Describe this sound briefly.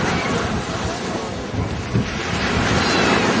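Wind buffeting the microphone over the wash of surf on a beach, swelling and easing.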